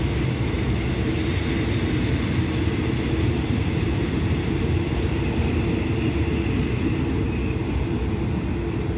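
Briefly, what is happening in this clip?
A diesel-hauled passenger train pulls out of the station.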